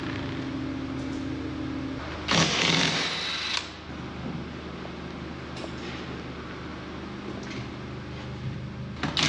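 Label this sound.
car lift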